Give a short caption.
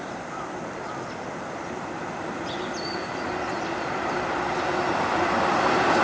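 JR Kyushu 415 series electric trains running by. One train draws near and grows louder, with wheels clacking over the rail joints.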